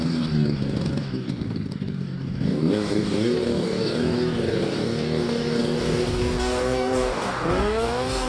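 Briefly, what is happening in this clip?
Drift trike's 600cc two-stroke snowmobile engine revving hard, its pitch rising and falling over and over as the rider works the throttle through a slide.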